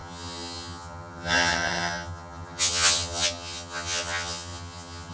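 A short breathy hiss about one and a half seconds in, then a burst of close rustling and scraping with sharp clicks as the handheld camera is swung about.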